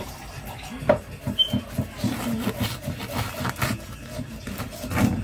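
Kitchen knife sawing through the baked crust of a round coconut pat bake: a run of irregular scrapes and knocks, with a sharper knock about half a second in and another near the end.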